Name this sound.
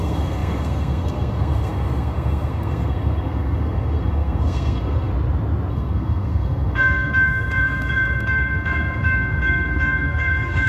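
crossing bell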